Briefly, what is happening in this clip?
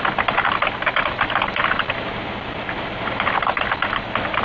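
Typing on a computer keyboard: rapid keystrokes in three bursts with short pauses between them.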